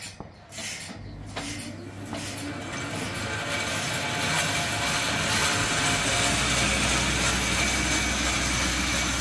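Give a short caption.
A 1938 band sawmill running.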